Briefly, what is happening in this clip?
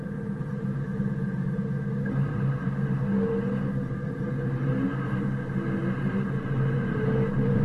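John Deere 7520 tractor's six-cylinder diesel engine running steadily and loudly close up, with a fainter whine above it whose pitch wanders.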